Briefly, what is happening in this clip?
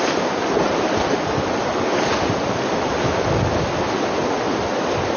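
Steady rush of the Virgin River's flowing water in the Narrows canyon.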